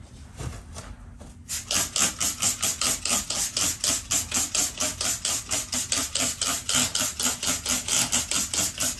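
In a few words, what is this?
spray bottle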